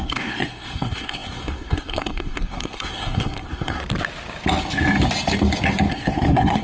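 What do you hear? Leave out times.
Irregular clicks, knocks and light clinks of hand assembly: pine lamp parts knocking together, with metal washers and nuts handled on a wooden workbench as the pieces are bolted together.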